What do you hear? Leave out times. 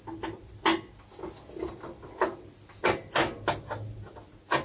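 Irregular clicks, taps and knocks of hands and tools working inside the open sheet-metal case of a CCTV monitor.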